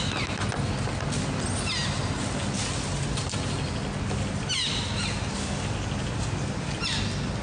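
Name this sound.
animal call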